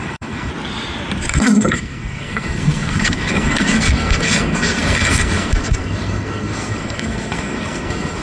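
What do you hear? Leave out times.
Handling noise close to a worn action camera's microphone: rubbing and scraping.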